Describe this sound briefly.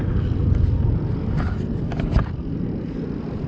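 Mountain bike being ridden: steady wind and tyre rumble on the microphone, with scattered clicks and knocks as the bike rattles over bumps.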